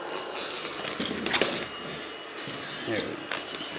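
Robot vacuum running on a rug: a faint, steady high whine over a low hiss.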